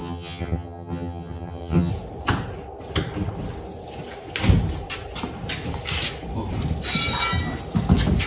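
Electrical cable being pulled through holes in wooden wall studs: scattered knocks and scrapes against the wood, the loudest about four seconds in, with a brief high-pitched sound about seven seconds in.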